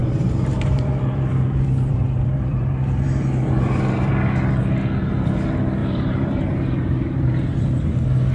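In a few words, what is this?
engine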